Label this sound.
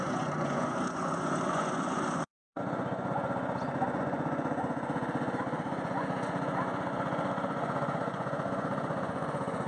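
boat motor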